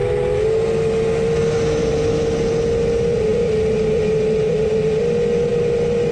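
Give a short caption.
Drone motors and propellers whining steadily.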